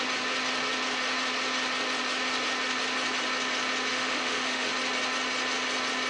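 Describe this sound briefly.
An old metal lathe running steadily, with a constant motor and gear whine over a dense mechanical hiss.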